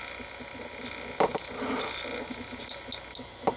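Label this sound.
plastic parts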